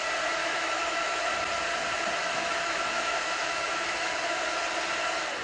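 Feed cart's auger motor running steadily as it conveys feed through the overhead arm and chute into a pig trough, with a steady whine over the whir; it winds down near the end as the feeding stops.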